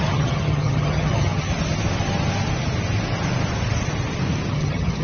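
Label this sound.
motor scooter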